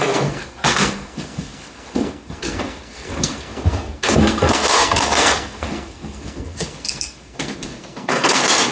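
Irregular light knocks, taps and rattles of hands-on work at a window frame while wooden trim is being fitted, with louder clusters about half a second in, around the middle, and near the end.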